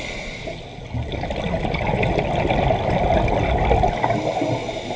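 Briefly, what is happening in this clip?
Scuba diver breathing through a regulator underwater.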